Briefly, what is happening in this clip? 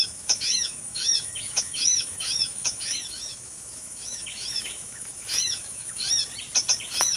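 Small songbirds chirping.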